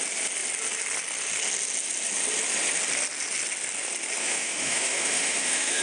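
Several Hexbug Bobble Bots buzzing and rattling steadily as their vibration motors skitter them across a hard floor.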